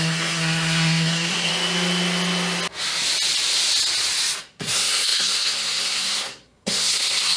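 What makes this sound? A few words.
sander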